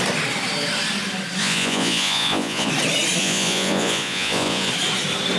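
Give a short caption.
Electric R/C monster trucks racing. A high motor-and-gear whine rises and falls with the throttle, with tyre noise and sharp knocks as the trucks hit and land off the ramps.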